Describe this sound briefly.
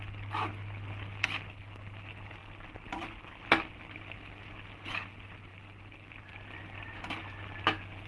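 Pan of ground-pork menudo sizzling while a metal ladle stirs it, knocking and scraping against the pan a dozen or so times.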